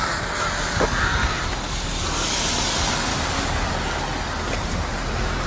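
Steady outdoor background noise, an even hiss over a low rumble, with a light knock about a second in.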